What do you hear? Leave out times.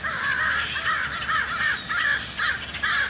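A large flock of blackbirds calling together: a dense, unbroken chatter of many short overlapping calls.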